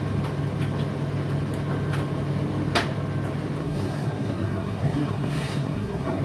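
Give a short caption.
Indesit IDC8T3 condenser tumble dryer running: a steady low motor and drum hum with faint steady whining tones above it. Occasional light clicks and knocks come through.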